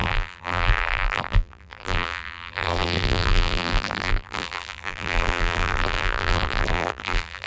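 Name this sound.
leather gloves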